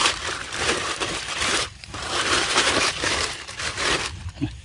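A monkey gives a brief falling squeak, then a crinkly rustling noise runs for about four seconds, broken briefly about one and a half seconds in, before dying away near the end.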